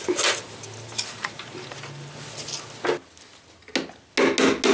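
Small wooden parts and a hand tool being handled on a workbench: a few light, sharp clicks and knocks of wood, then a quick run of short strokes near the end.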